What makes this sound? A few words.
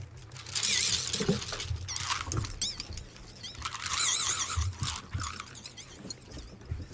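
squeal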